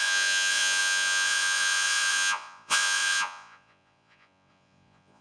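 Pneumatic air ratchet spinning out an 8 mm bracket bolt: a long steady run with a high whine over air hiss that stops about two and a half seconds in, then a second short burst. After that only faint small clicks of the tool and bolt being handled.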